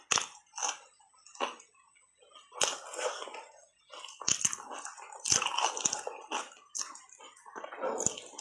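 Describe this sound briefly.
Mouth biting and crunching round ice balls coated in sticky matcha powder: a run of irregular sharp cracks and crunches, with short pauses between bites.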